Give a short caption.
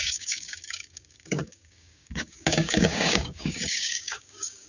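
Handling noise from a plastic tray of bird feed.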